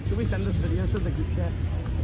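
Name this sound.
thump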